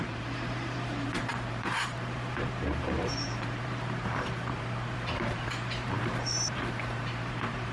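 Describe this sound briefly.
Kitchen knife chopping on a plastic cutting board, slicing vegetables and king oyster mushrooms.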